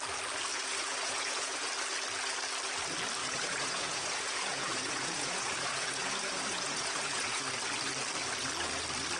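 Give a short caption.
Steady rushing noise like running water, with two low steady hums underneath.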